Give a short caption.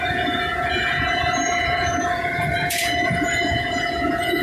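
Combine harvester running while cutting soybeans, heard from inside the cab: a steady whine of several held tones over a rumbling base.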